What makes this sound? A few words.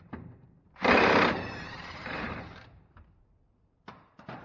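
impact wrench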